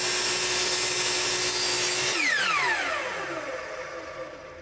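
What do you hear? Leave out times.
Hitachi compound miter saw running at full speed as its blade comes down through a small wood block at a 45-degree angle.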